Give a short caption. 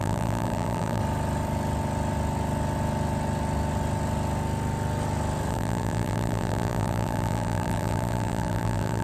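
De'Longhi Magnifica S Smart fully automatic coffee machine's pump running steadily as it brews coffee through the twin spout into two cups.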